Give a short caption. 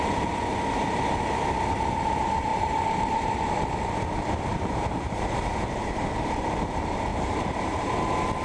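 Racing kart engine heard close up from the kart itself, running hard at full race pace.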